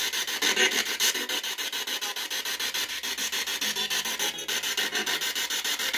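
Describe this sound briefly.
Spirit box radio scanning through stations through a small external speaker: a steady hiss of static chopped into rapid, even pulses.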